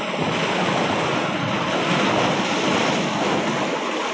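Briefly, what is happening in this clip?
Sea waves washing against rocks.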